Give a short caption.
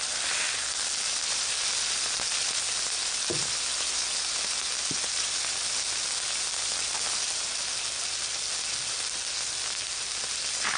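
Ribeye steak sizzling in butter on a hot flat steel griddle: a steady frying hiss that eases slightly over time.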